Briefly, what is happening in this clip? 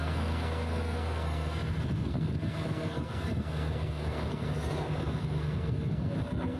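Kobelco SK200 excavator's diesel engine running steadily under hydraulic load while it loads a dump truck.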